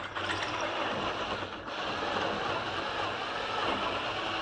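Ryobi cordless drill running steadily, its bit boring a hole into a wooden drawer side through a mounting hole in a steel drawer slide.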